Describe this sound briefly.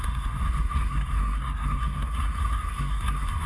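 Kitfox Series 5 light aircraft's engine and propeller running steadily, heard from inside the cockpit, with a steady whine over the engine noise.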